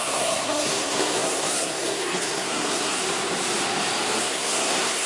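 Seven-car Keihan Electric Railway train moving past a station platform at speed: a loud, steady rush of wheels on rails and running gear.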